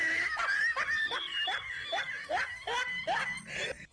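Human laughter, a quick run of short laughs about two or three a second.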